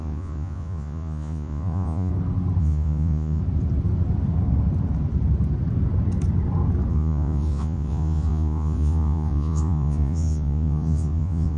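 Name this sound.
engine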